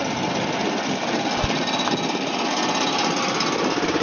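BMW Isetta bubble car's small single-cylinder engine chugging with a fast, even throb as the car drives slowly past. The throbbing grows stronger near the end.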